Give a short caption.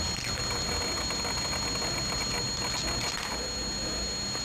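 Tyson balsa stripper's blade drawn along an aluminum template through balsa rib stock: faint scraping strokes and a few light clicks, over a steady hiss with a thin high whine.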